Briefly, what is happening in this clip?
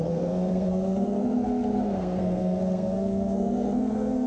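Brushless motors and propellers of an FPV quadcopter whining in flight, the pitch rising and falling with the throttle.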